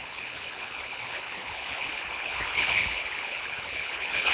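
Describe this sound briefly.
Mississippi River water rushing over a low dam, a steady hissing rush that swells louder and fades back a few times.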